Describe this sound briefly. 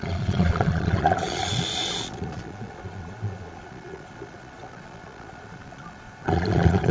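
Scuba diver breathing through a regulator underwater.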